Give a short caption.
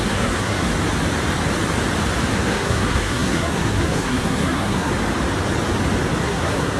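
Steady rush of a glacial river cascading white over rocks in a small waterfall.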